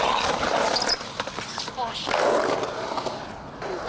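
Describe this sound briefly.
Skateboard wheels rolling over concrete, the rolling noise swelling and fading as the board rides the park's banks.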